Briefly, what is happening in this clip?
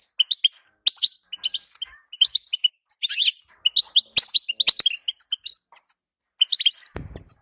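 European goldfinch twittering.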